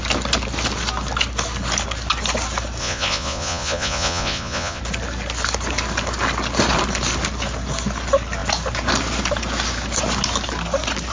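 A litter of puppies suckling from their standing mother dog: many quick, irregular wet smacking clicks, with a few louder ones.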